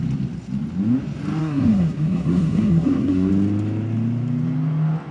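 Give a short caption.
Rally car engine revved hard through the gears, its pitch climbing and dropping again and again with each gear change and lift.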